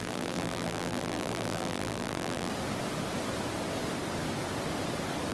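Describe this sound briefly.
Water rushing steadily over tiered waterfall cascades.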